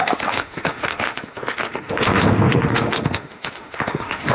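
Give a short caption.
Typhoon wind gusting against a cellphone microphone, with rain and a dense crackle of clicks and rattles that swells and fades in surges.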